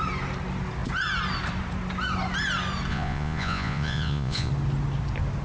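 Golf club chipping balls off grass: two sharp clicks, one about a second in and another later. Throughout, a bird calls repeatedly with short rising-and-falling calls over a steady low hum.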